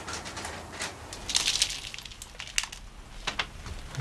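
Rustling and crinkling of things being handled, with scattered soft clicks and scrapes, the busiest stretch about one and a half seconds in.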